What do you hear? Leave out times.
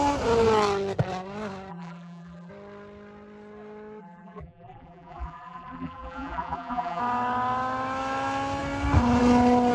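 Two rally cars passing flat out one after the other.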